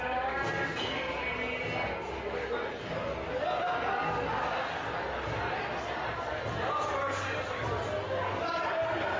Joys Entry, Belfast, UK - The Entries
Recording of a cover band playing at Jailhouse, outdoor crowd, laughter, chatter, yells, passers-by, glassware, pub ambience, instruments, singing.
Ulster, Northern Ireland, United Kingdom, 27 March 2022, 17:31